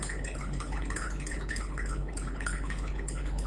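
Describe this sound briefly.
Metal spoon stirring water with lemon juice, sugar and salt in a glass tumbler to dissolve them: rapid, irregular clinks and scrapes of the spoon against the glass as the liquid swirls.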